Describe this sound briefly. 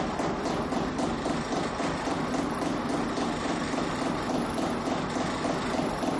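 Homemade gravity-lever and flywheel machine running: a rapid, steady, rhythmic mechanical clatter of knocks over a steady hum.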